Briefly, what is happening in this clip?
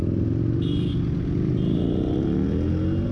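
Motorcycle engines idling steadily.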